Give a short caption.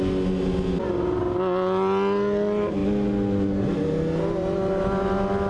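Sport motorcycle engines running at road speed, the bike riding just ahead super loud.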